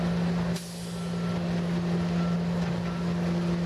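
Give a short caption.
A concrete mixer truck's diesel engine runs with a steady hum.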